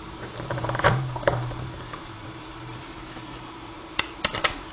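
Hard plastic parts handled: a 3D-printed reflector rubbed and pressed into its printed spotlight housing as a friction fit. There is a cluster of rubbing and light clicks about a second in, and a few sharp clicks near the end.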